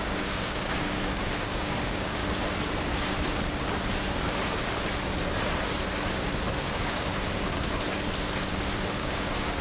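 Steady rushing and splashing of churned pool water as a swimmer's front-crawl strokes break the surface right by the microphone. Faint stroke splashes stand out now and then, over a low steady hum.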